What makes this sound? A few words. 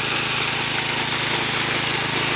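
tiller engine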